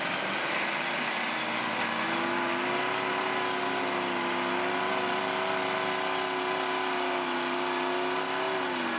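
Off-road truck's engine revved up about one and a half seconds in and held at high revs for several seconds, then easing off near the end.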